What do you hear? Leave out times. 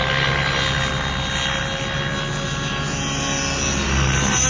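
Nitro RC helicopter (SAB Goblin Black Nitro) in flight, its glow engine and rotors making a steady held tone.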